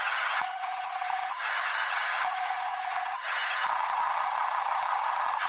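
Radio static hiss alternating with buzzing, rapidly pulsing tone bursts about a second long, each ending in a brief higher tone. From about three and a half seconds in it turns into a steadier warbling tone under the hiss.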